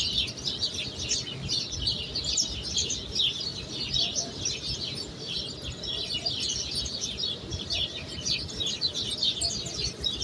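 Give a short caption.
Many small birds chirping continuously in a dense, overlapping chorus of short high chirps.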